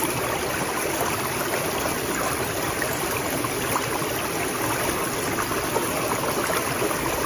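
Beehunter Creek, a small woodland stream, running: a steady rush of flowing water.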